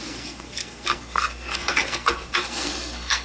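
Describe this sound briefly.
Handling noise as the cover is fitted back onto a small rotisserie motor housing: irregular clicks, scrapes and light knocks.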